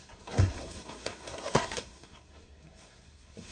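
Groceries being handled and unpacked from a foil-lined insulated cooler bag. A dull thump comes about half a second in and a sharper knock about one and a half seconds in, with rustling of packaging and the bag in between.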